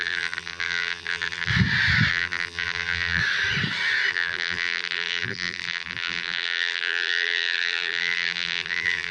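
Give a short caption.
Gull colony calling: many harsh, overlapping calls in a continuous chorus, with a few low thumps.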